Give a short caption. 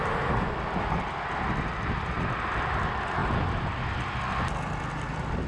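Riding noise from a moving motorbike: wind rumbling and buffeting on the microphone, mixed with engine and tyre noise. The sound stays at a steady level.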